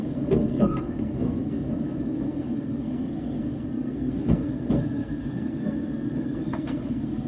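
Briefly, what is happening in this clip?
Cabin running noise of a JR Kyushu 787 series electric express train, heard from a passenger seat: a steady low rumble of wheels on rail with scattered clicks and knocks from rail joints.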